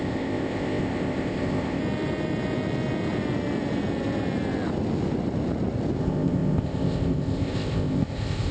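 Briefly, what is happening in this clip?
Zagi RC flying wing's electric motor and propeller, heard from on board: a steady whine that climbs slightly in pitch.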